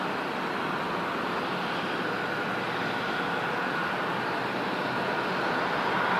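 Jet airliner engines heard as a steady rushing noise, growing a little louder near the end.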